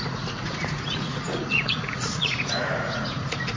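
Birds chirping here and there, short scattered calls over a steady outdoor background.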